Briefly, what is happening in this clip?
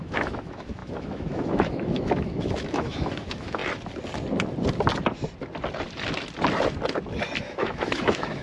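Shallow seawater splashing and sloshing at the shoreline as a caught fish is let go into the water, with wind on the microphone.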